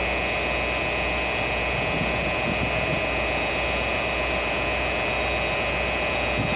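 NJ Transit GE PL42AC diesel locomotive standing and idling, a steady hum with several constant whining tones over a low drone. A few soft low thumps come about one and a half to two and a half seconds in and again near the end.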